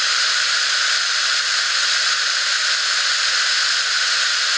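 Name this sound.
waterfall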